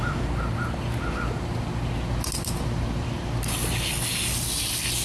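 Multi-pattern garden hose spray nozzle: its dial clicks a few times as it is turned to a new setting, then a burst of water spray hisses for about a second and a half near the end.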